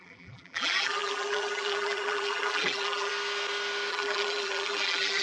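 DeWalt cordless rotary cut-out tool switched on about a second in and running steadily at full speed with a high whine, its bit trimming a small edge off the UTV's body panel so the fender flare will clear.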